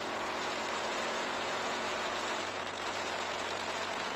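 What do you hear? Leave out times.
Motorcycle engine running at a steady cruise under heavy wind rush on the microphone.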